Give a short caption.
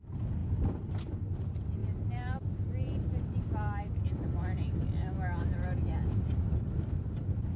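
Van driving on a gravel road, heard from inside the cab.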